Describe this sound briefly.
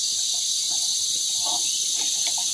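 Steady high-pitched chorus of insects in the forest, with scattered faint clicks and knocks of metal parts being handled on a chainsaw's bar clamp.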